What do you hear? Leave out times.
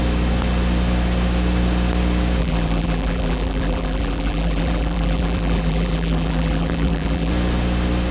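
Steady electrical mains hum under tape hiss.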